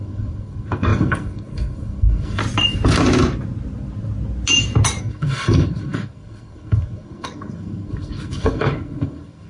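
Metal fork pressing and tapping on a wooden cutting board while crimping the edges of a pastry patty shut: scattered knocks and clicks, a couple of them about five seconds in with a brief metallic ring.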